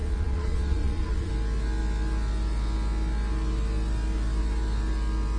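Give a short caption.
Electric dog grooming clipper running with a steady hum as it trims the dog's face, over a strong deep background hum.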